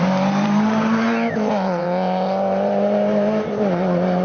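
Renault Clio rally car engine revving hard as the car accelerates out of a bend. The pitch climbs, drops at an upshift about one and a half seconds in, climbs again and drops at another upshift near the end.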